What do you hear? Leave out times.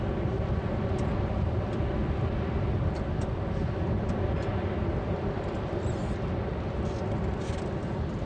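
Passing cruise ship's machinery: a steady low drone with a humming tone over it, carried across the water.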